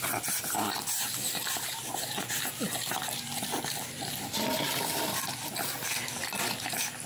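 A pug puppy eating at close range: quiet, irregular mouth clicks and smacks as it chews, with a slightly louder sound about four and a half seconds in.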